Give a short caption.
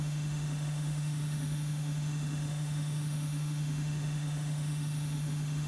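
Bosch WFG2020 front-loading washing machine spinning its drum at a steady high speed: a loud, constant motor hum with a faint hiss above it.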